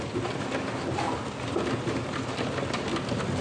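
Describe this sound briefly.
Sound installation of 52 prepared DC motors working against 364 cardboard boxes, all sounding together as a dense, steady rattle of countless small taps on cardboard, much like rain, with low steady tones underneath.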